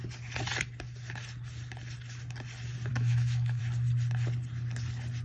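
Magic: The Gathering cards sliding and rubbing against each other as a stack is flipped through by hand, with small scattered ticks. A low steady hum sits underneath and grows louder about halfway through.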